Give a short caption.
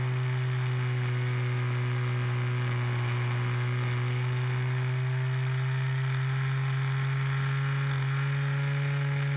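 Nitro glow engine of a Big Stik 60 RC airplane in flight, heard from a camera mounted on the airframe.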